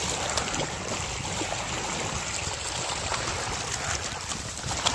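Steady outdoor noise of wind and lapping water, with a low rumble and a few faint clicks.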